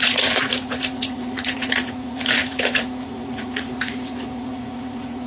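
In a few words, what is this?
snack packet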